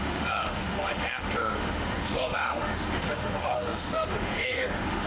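Steady low road and engine rumble inside the cab of a moving truck, with a man's voice talking over it.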